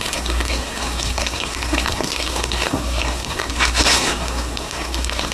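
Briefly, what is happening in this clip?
Milk, water and butter bubbling in a nonstick saucepan while a silicone spatula stirs, a fizzy sound with fine ticks.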